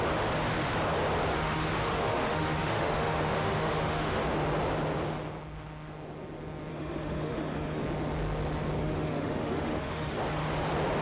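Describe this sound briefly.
Pusher propeller and motor of an FPV Falcon delta-wing model plane in flight, a steady drone heard close up from the onboard camera under heavy wind rush.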